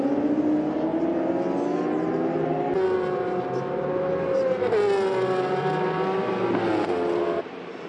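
Racing motorcycle engines at high revs, their pitch rising as they accelerate. After a cut about three seconds in, another engine holds a high note, drops in pitch about five seconds in, and cuts off near the end.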